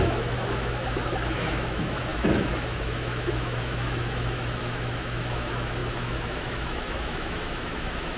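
Water running and splashing in live seafood tanks, over a steady low hum that fades out about two-thirds of the way through. Two short thumps about two seconds apart near the start stand out as the loudest sounds.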